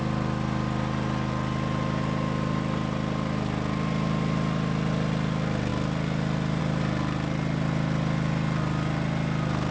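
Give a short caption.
Ingersoll 7020L garden tractor engine running steadily at an even speed while the tractor drives and works its front loader.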